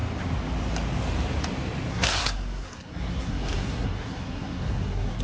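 Hand socket wrench undoing bolts on top of a car engine: a few light metal clicks over a steady low hum, with a brief loud rush of noise a little over two seconds in.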